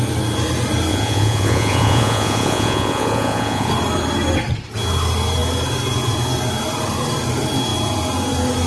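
Onefinity CNC's stepper motors driving its ball screws as the gantry and router carriage travel across the bed: a steady mechanical whir with a thin high whine that changes pitch as the moves change, breaking off briefly about five seconds in before resuming.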